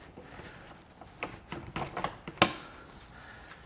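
A few short clicks and knocks from a caravan's exterior hatch latch being worked and the hatch opened, loudest about two and a half seconds in.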